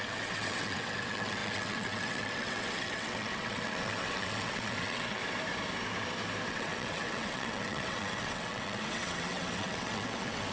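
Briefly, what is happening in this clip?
Class 52 'Western' diesel-hydraulic D1015 Western Champion pulling a train of coaches away, its twin Maybach diesel engines running under load with a steady, loud drone.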